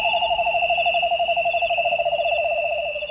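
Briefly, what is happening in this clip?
A bird calling in a long, rapid series of low hoots that steps down in pitch.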